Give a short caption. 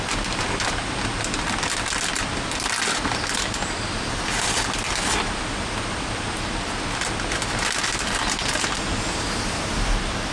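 Scattered clicks, taps and rustles of hands and a cloth working over a wooden table and objects being handled.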